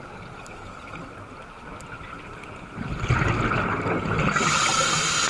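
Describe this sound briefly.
Scuba diver breathing through a regulator underwater.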